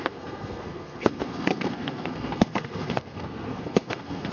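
Aerial firework shells bursting in a rapid, irregular series of sharp bangs over a steady rumble, the loudest bang about four seconds in.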